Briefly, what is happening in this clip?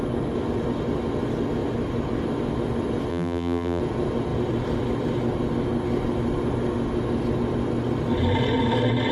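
Gear test rig running with a steady mechanical whir.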